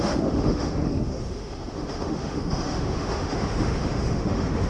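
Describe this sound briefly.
Wind buffeting an action camera's microphone while a snowboard slides over snow, its base and edges hissing and scraping, with a few louder swells of scraping as the board turns.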